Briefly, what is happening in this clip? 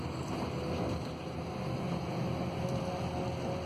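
Scania K280UB city bus under way, heard from inside the passenger cabin: the rumble of its DC09 five-cylinder diesel with a whine that rises and falls in pitch as the bus speeds up and eases off.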